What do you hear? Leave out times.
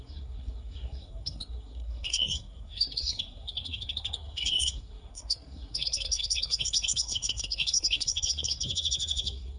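Caged wild-caught European goldfinch singing.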